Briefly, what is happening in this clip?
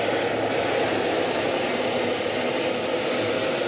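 Clarke 12 drum floor sander running and sanding a wooden floor: a loud, steady motor and abrasive drum noise.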